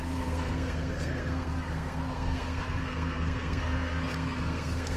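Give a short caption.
Tow truck's diesel engine running at a steady idle, an unchanging low hum.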